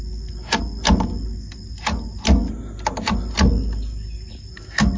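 Hinged plastic DC string-fuse holders in a solar PV combiner box snapping shut one after another: a sharp click about every second, some in quick pairs. Each click closes a fuse and puts a PV string onto the combiner box.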